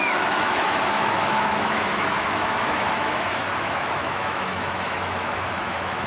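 Twin-engine jet airliner on final approach with its gear down, its engines making a steady rushing noise with a faint falling whine near the start. The noise eases slowly as it moves away.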